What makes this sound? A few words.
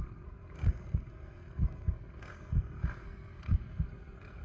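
ATV engine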